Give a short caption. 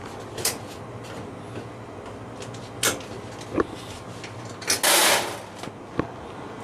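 Hands working inside a freezer's sheet-metal evaporator section.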